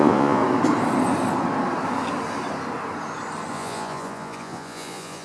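A passing vehicle's rushing noise with a low hum, loud at first and fading steadily away.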